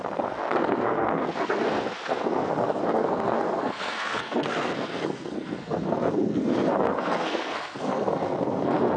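Wind rushing over the microphone of a camera carried by a moving skier, a loud, steady rush that swells and eases every second or two.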